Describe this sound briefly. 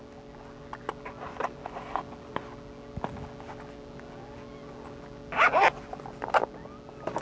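DB Audio amplifier speaker putting out a steady electrical hum with no signal playing, the hum fault under repair, which the repairer suspects comes from rusty capacitors and dirty potentiometers.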